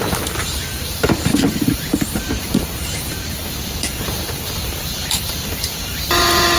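Air mattress fabric rustling and a few sharp clicks as the valve and pump are handled. About six seconds in, a small electric air pump switches on and runs with a steady hum.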